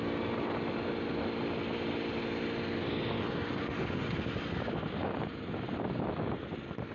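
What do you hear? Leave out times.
A motorcycle engine running while riding in traffic, with heavy wind buffeting on the microphone.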